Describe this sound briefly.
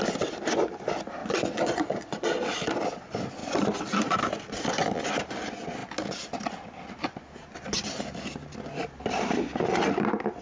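Hands handling paper leaflets and the cardboard packaging of a small camera box: irregular rustling, scraping and small knocks.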